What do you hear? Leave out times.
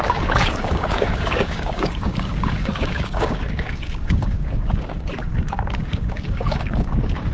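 Small waves lapping and splashing against the hull and outrigger float of a small outrigger canoe at sea, with a steady low wind rumble on the microphone.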